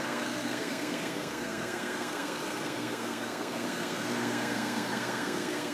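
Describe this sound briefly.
A 1995 Hoover Power Drive Supreme upright vacuum running steadily, motor and fan humming with a whooshing airflow.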